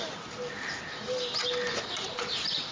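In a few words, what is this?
puppy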